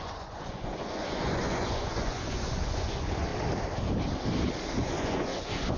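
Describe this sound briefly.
Snowboard base and edges sliding over soft, bumpy, sun-cupped spring snow, a continuous rush that swells and eases with the turns, mixed with wind buffeting the microphone.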